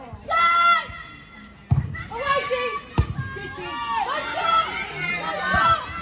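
Women's voices shouting and calling out across a football pitch during a goalmouth attack, with two sharp thuds about two and three seconds in.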